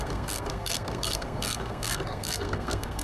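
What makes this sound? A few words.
ratchet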